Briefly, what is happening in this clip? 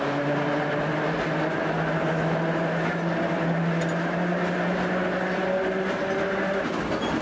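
Santa Teresa electric tram running along its track, heard from aboard the open car: a steady rattle and rumble of wheels on rails with a motor hum that slowly rises and falls in pitch.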